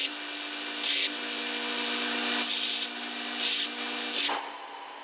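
Small power sanding tool running with a steady hum, with about five short bursts of abrasive scraping as it sands stuck weld-wire bits off a laser-welded stainless steel part; the motor stops about four and a half seconds in.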